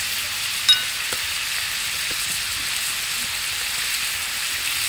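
Pork intestine pieces sizzling in oil in a wok, a steady hiss, with one short, sharp clink about a second in.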